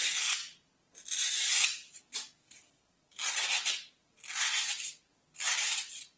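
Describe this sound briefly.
Small scissors cutting into a dry, crumbly green block.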